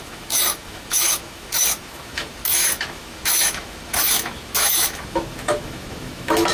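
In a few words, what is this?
ratchet wrench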